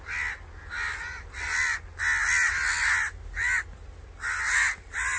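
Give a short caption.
Crows cawing over and over: short, harsh calls, some single and some in quick runs.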